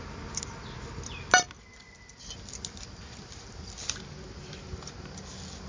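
Steel and aluminium cooking utensils clinking: a small steel bowl knocks once against an aluminium kadai as oil is poured from it, followed by scattered lighter metal clinks.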